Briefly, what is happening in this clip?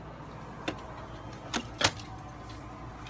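A steady low hum.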